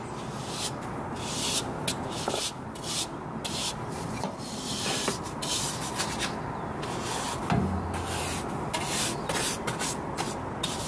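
Stiff-bristled snow brush sweeping snow off a Weber Q grill lid in quick, repeated scraping strokes, bristles swishing through the snow and rubbing over the lid.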